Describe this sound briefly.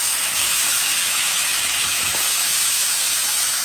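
Flattened chicken halves frying in hot oil in a metal frying pan: a steady sizzle.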